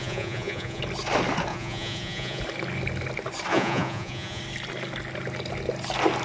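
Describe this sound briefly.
Bunyip PA13 hydraulic ram pump cycling in a test tank.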